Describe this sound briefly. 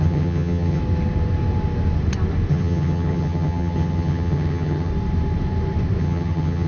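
Cabin noise of a Boeing 787-9 rolling along the runway after touchdown: a steady low rumble with the whine of its Rolls-Royce Trent 1000 engines gliding slowly down in pitch as they spool back.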